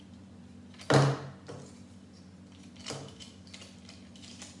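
Plastic brick pieces of a model-kit plane being handled and pressed together, with a sharp click about a second in and a weaker one about two seconds later.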